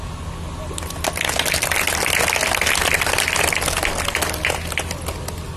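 Applause, many hands clapping, starting about a second in and thinning out near the end, over a steady low hum.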